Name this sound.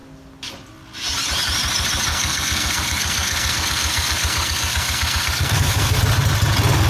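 small engine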